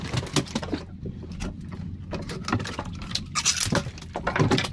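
Irregular knocks, taps and clatter of a just-caught fish and fishing gear being handled on a wooden canoe's deck, busiest about three and a half to four and a half seconds in.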